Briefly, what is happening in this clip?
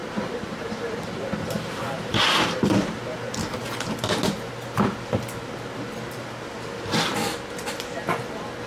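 Scattered sharp clicks and short rustles of trading cards and a hard plastic card holder being handled on a table.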